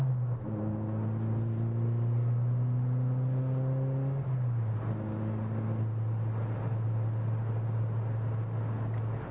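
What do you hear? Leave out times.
Ford Fiesta ST150's four-cylinder engine and exhaust droning, heard from inside the cabin while driving.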